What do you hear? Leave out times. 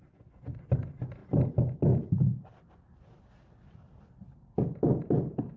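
Mallet tapping a stair nosing strip down onto the step edge.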